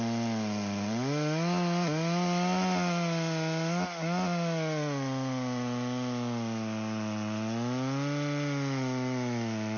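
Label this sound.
chainsaw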